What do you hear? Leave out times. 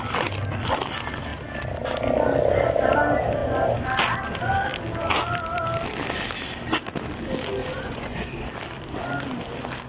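Plastic snack bags crinkling against the microphone over store background noise with indistinct voices.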